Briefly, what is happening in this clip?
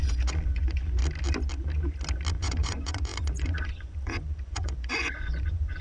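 Small wooden sailing boat under way: wind rumbling on the deck-mounted camera's microphone, with water splashing along the hull and scattered clicks and knocks from the boat.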